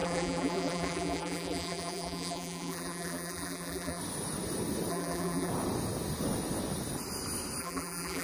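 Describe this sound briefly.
SH-60 Seahawk helicopter running, its rotor and turbine noise steady across several cuts.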